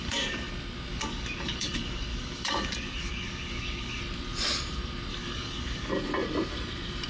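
A few sharp metallic clinks and knocks of hand tools and steel parts, the loudest about half a second in and another about two and a half seconds in, over steady outdoor background noise.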